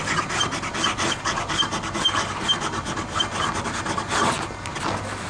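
Broad nib of a Montblanc Meisterstück 144 fountain pen scratching across paper in short, irregular strokes as cursive letters are written.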